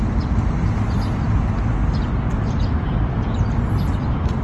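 Footsteps of someone walking on a paved path, light regular clicks of shoes, over a steady low outdoor rumble, with a couple of brief high bird chirps.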